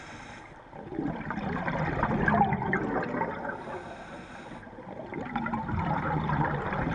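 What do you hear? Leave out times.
Scuba diver breathing through a regulator underwater: a short hiss on each inhale.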